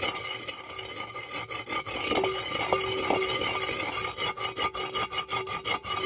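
Wooden pestle grinding roasted cumin seeds and black peppercorns in a terracotta mortar: a continuous gritty rubbing and scraping of wood on clay. A run of quick clicks comes in the second half.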